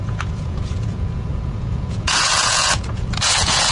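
Cordless electric ratchet running in two short bursts as it drives a bolt on a VW 2.0T camshaft adjuster magnet during reinstallation.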